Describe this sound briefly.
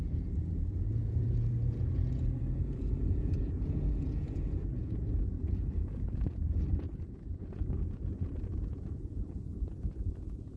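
Vehicle engine and road noise heard from inside the cabin, a steady low drone.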